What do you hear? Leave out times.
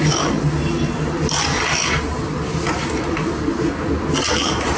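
A metal spoon stirring sugar into puréed strawberries in a ceramic bowl.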